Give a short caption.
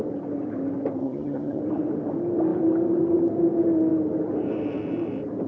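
A low, droning tone fades in from silence and holds, its pitch wavering slowly up and down with fainter overtones above.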